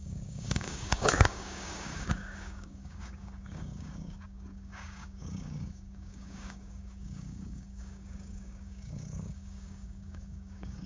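Domestic cat purring while being scratched on the head and cheeks, a low rumble that swells and fades about once a second with its breathing. A few sharp knocks sound about half a second in.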